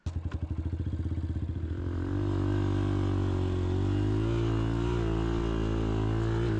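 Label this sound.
dirt bike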